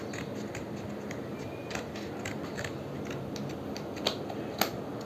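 Scissors snipping through a clear plastic blister pack: a run of small clicks and snips, with three sharper snips about half a second apart near the end.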